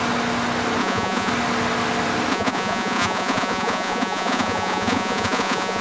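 Steady hiss with a low, even hum of a few fixed tones underneath, unchanging throughout.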